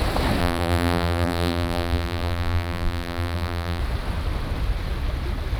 On the coast, The sound of the waves